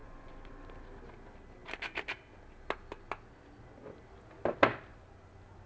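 Small clicks and knocks from handling a bagged metal airsoft magazine and a tool on a wooden workbench. There is a quick run of four clicks about one and a half seconds in, three lighter clicks a second later, and a louder double knock about four and a half seconds in.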